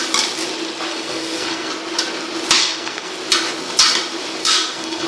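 Metal spoon stirring boiled corn kernels as they fry in a stainless-steel pot, clinking and scraping against the pot about eight times, over a steady hum.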